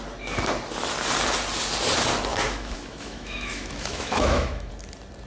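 Plastic packaging around a folded dress set rustling as it is handled and opened, then a single sharp thump about four seconds in.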